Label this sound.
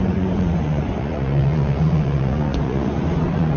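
engine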